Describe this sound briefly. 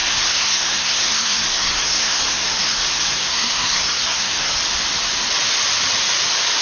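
Kurşunlu Waterfall pouring into its pool: a steady, even rush of falling and splashing water.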